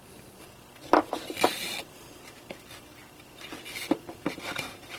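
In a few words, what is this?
recoil starter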